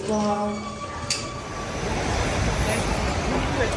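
City street noise: a steady rumble of traffic that swells about one and a half seconds in, after a short vocal sound at the start.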